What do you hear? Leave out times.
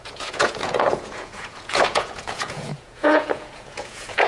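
A large print on heavy paper being unrolled and pressed flat by hand on a wooden table: stiff paper rustling and crackling.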